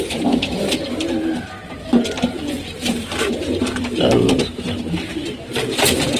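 Several domestic pigeons cooing continuously, with a couple of sharp knocks, the louder one about five and a half seconds in.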